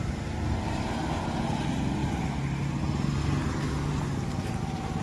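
Small motorcycle engine running steadily as the bike approaches, growing a little louder near the end, with light wind noise on the microphone.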